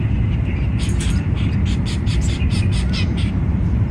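Zebra finches in the nest making rapid, high-pitched chirps, about five a second, starting about a second in, over steady low background noise.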